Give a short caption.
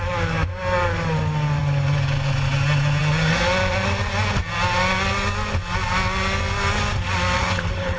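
Racing kart's Gilera two-stroke engine heard onboard at race pace, its pitch climbing on the straights and falling into the corners, over and over.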